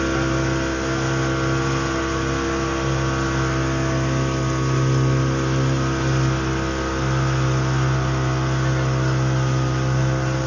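Motorboat engine running steadily at speed, with the rush of water from the boat's wake.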